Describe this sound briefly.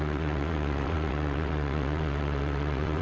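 Paramotor engine and propeller running steadily under power.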